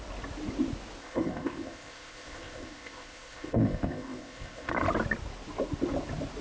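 Muffled underwater sound picked up by a submerged camera: low gurgling and rumbling of moving water with irregular dull knocks, the loudest about four and five seconds in.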